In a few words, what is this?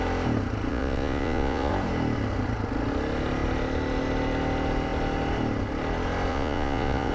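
motorcycle engine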